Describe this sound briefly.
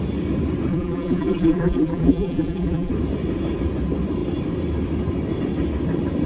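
Empty oil-train tank cars rolling past, their wheels rumbling steadily on the rails.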